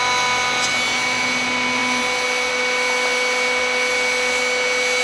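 Table-mounted router running at full speed with a steady high whine, its Freud lock miter bit cutting the lock miter profile in a drawer side fed upright along the fence.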